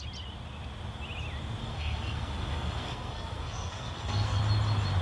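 Dry prairie grass burning on a wide fire front: a rushing, crackling roar that builds in loudness, with a deeper low rumble strengthening about four seconds in. Birds chirp briefly over it.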